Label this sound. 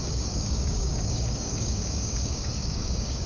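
insects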